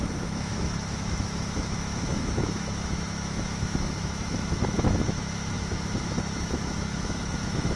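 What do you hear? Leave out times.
A car being driven, with steady engine hum and road noise.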